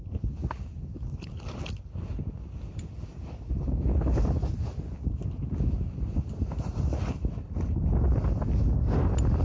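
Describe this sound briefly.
Wind rushing over a phone's microphone during a slow ski run through soft snow, mixed with the swish of skis in the snow.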